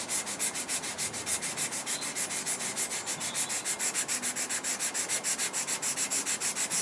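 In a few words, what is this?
sandpaper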